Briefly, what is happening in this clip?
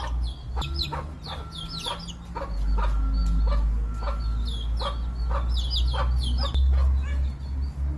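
Chickens calling: many short, high calls in quick succession over a low steady rumble.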